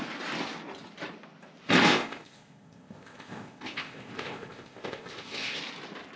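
Fishing gear and a wheeled beach cart being unloaded off a pickup truck's tailgate: uneven scraping, rattling and knocking, with one loud bang a little over one and a half seconds in.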